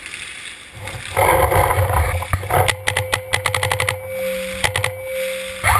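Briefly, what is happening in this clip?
Paintball marker firing rapid strings of shots, three strings in all.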